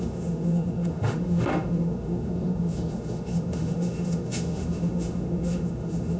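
Hands rounding balls of soft pita dough on a floured countertop: faint pats and taps of dough against the counter, with two louder knocks about a second in, over a steady low hum.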